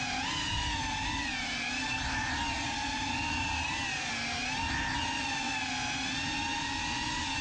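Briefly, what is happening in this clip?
A GEPRC CineLog35 cinewhoop's four brushless motors and ducted propellers whining in flight, the pitch wavering up and down with throttle.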